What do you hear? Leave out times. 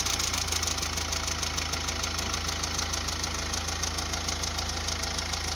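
Subaru Boxer Diesel flat-four turbodiesel starting.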